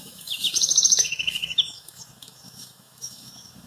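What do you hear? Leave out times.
A bird calling outdoors.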